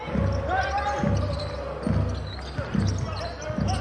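A basketball being dribbled on a hardwood arena court, bouncing about twice a second.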